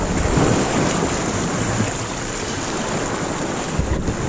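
Rough, choppy sea washing and splashing around a camera held at the water surface, with wind buffeting the microphone.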